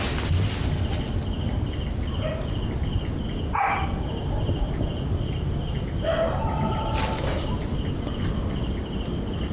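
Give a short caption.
Crickets chirping steadily in a fast, even pulse, with a few short clatters and knocks.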